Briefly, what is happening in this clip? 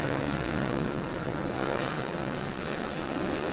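Boeing 777-200ER airliner's twin jet engines on final approach and flare: a steady rushing jet noise with mild swells and no sharp events.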